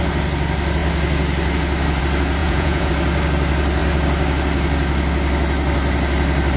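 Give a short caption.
A large band sawmill running steadily, its blade cutting a log being fed past it on the carriage, over a constant machine drone.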